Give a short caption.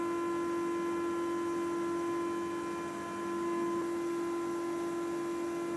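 Thickness planer running with a steady whine.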